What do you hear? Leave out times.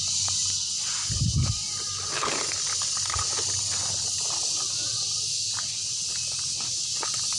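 Steady high-pitched insect chorus.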